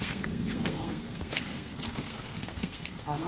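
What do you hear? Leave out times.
Footsteps of several people in rubber boots walking a muddy, leaf-covered trail, an uneven run of soft scuffs and squelches.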